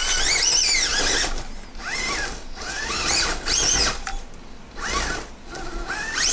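Furitek Micro Komodo brushless motor in a Traxxas TRX4M mini crawler whining in several short bursts of throttle, its pitch rising and falling with each burst as the truck climbs rock.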